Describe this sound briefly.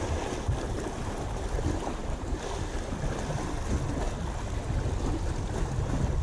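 Sea waves washing against shoreline rocks, with wind buffeting the microphone in an uneven low rumble.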